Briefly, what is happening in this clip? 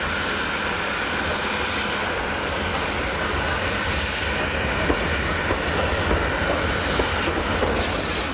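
Steam locomotive LMS Black Five 45337 running past close by.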